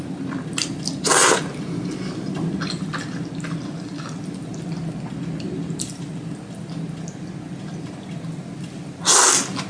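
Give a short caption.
A person slurping thick Jiro-style ramen noodles: about a dozen short, loud slurps come in clusters, with a low steady hum underneath between them.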